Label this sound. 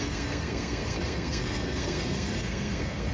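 freight train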